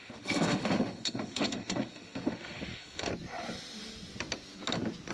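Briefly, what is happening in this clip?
Metal clicks and knocks of a split bearing separator being worked into place around a driveshaft's center support (carrier) bearing on a plywood bench.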